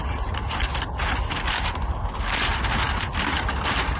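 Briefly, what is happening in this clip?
Aluminium foil over a roasting tray crinkling and rustling as gloved hands handle it, in many small irregular crackles.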